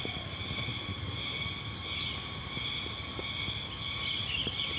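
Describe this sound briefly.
A steady, high-pitched insect chorus that pulses evenly, with a few faint clicks.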